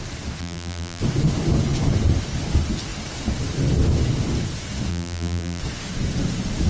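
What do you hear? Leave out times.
Steady rain with repeated rolls of thunder.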